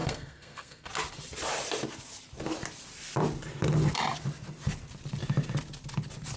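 Unboxing handling: the cardboard box and inner tray are handled and the phone is set down on a work mat, giving a few short knocks and rustles. The loudest comes about three and a half seconds in, with the crumpling of the phone's protective wrapping.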